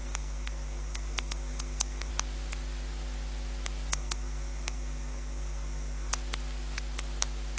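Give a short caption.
Fingernails tapping on the touch screen of an older LG phone while texting.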